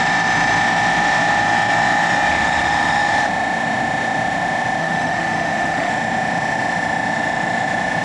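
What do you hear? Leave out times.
Carrier commercial air-conditioning unit with a newly installed 06E semi-hermetic compressor running under charge, giving a loud, steady machinery drone with a high whine.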